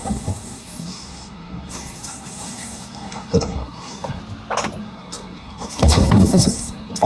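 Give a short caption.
Refuse truck's rear hydraulic bin lifter cycling a wheelie bin: a steady motor hum with a hiss early on and scattered clanks.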